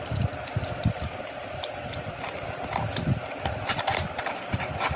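A snap-off utility knife scraping and cutting at the packing tape on a cardboard parcel: irregular light clicks and scratches, with a few sharper clicks about three to four seconds in.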